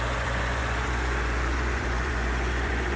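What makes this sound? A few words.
diesel generator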